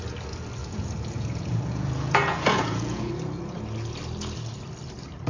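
Tap water running over fish in a plastic colander in a stainless-steel sink, as the fish are rinsed and left to drain. The colander knocks against the sink a few times, about two and a half seconds in and again near the end.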